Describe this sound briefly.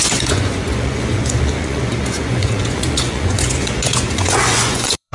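Paper food wrapper crinkling and rustling loudly as a burger and fries are unwrapped and handled, with sharp clicks and squishes of the plastic grabber tools and the food.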